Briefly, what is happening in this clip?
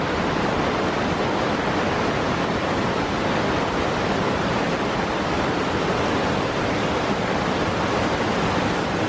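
Mountain creek waterfall cascading over boulders: a loud, steady rush of falling water.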